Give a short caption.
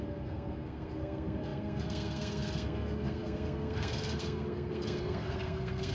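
Inside a NABI 31-LFW city bus under way: its Cummins Westport ISL G natural-gas engine and Allison automatic transmission drone with a steady whine that slowly rises in pitch as the bus gathers speed, over low road rumble.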